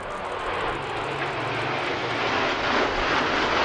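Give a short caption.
Formation of nine CT-114 Tutor jets flying past, their single-turbojet engines making a steady roar that grows louder throughout as the formation comes closer.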